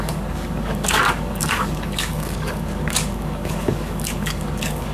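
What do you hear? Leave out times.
Close-miked chewing and wet mouth smacks of two people eating boiled pork leg and rice by hand, with scattered irregular clicks over a steady low hum.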